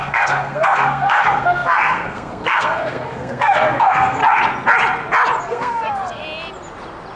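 A dog barking about ten times in quick, sharp succession, then trailing off into a falling whine near the end.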